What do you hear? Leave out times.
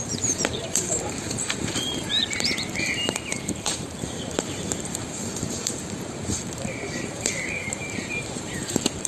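Wood fire burning in a barbecue grill, crackling with irregular sharp pops over a low hiss, while small birds sing and chirp around it.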